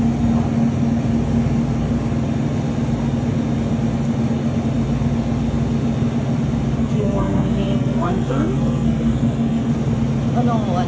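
Steady machine hum of a refrigerated meat display case, a constant drone with a few fixed low tones. A few sharp clicks come right at the start, and faint voices are heard later on.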